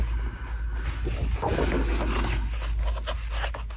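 Paper pages of a hardback coloring book being turned by hand: a faint rustle and slide of paper, with two sharper flicks, one at the start and one about one and a half seconds in.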